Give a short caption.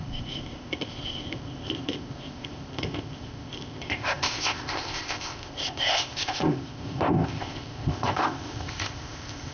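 Scattered clicks, light metallic rattles and small knocks from wires and small parts being handled around a scooter hub motor's stator.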